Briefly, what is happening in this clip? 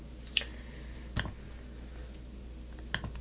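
Computer mouse clicking.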